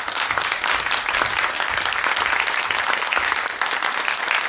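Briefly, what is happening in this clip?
Audience applauding.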